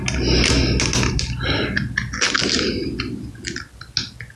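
Needle-nose pliers gripping the nut on a spinning reel's rotor shaft, making irregular small metal clicks and scrapes as he tries to unscrew it.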